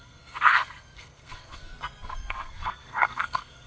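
Nokta Makro Simplex metal detector sounding a series of short signal tones as its coil is swept back and forth over a buried target that reads a solid 85, pinpointing it.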